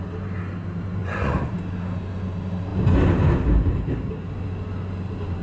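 Steady low hum of a car's running engine heard inside the cabin, with a short breath about a second in and a louder, harsh breathy exhale about two and a half seconds in from a man in pain with a leg cramp.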